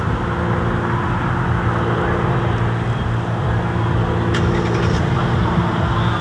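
Steady drone of a high-wing single-engine light aircraft's piston engine and propeller, an even hum of several held low tones.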